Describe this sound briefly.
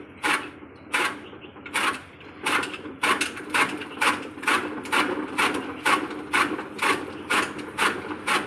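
Hand-cranked chaff cutter chopping green fodder.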